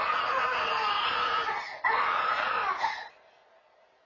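A toddler screaming: two long, loud cries, the first about two seconds, the second breaking off a little after three seconds in.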